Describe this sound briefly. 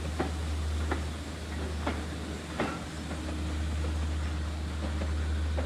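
Steam-hauled passenger train, double-headed by GWR small Prairie tanks 5552 and 5553, running slowly past and away, its coach wheels clicking irregularly over rail joints and pointwork over a steady low rumble.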